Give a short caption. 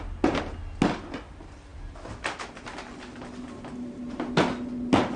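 Footsteps stomping on carpeted wooden stairs.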